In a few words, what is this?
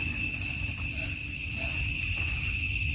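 insects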